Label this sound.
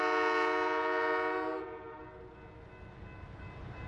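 diesel locomotive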